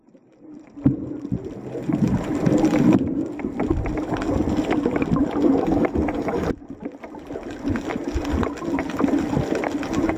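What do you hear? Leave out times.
Underwater sound of water moving around the camera.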